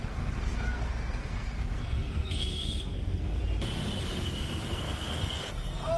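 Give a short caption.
Diesel engine of a Tata LPO 1618 route bus running under way in traffic, a steady low rumble heard from inside the driver's cab.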